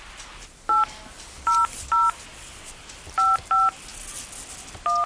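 Telephone keypad touch tones: six short two-tone beeps as an ID number is keyed into an automated phone menu. The first comes about half a second in and is followed by two quick ones, then two more close together, and the last comes near the end.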